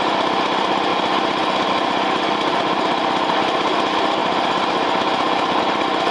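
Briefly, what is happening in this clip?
The small gasoline engine of a Harbor Freight portable bandsaw sawmill running steadily.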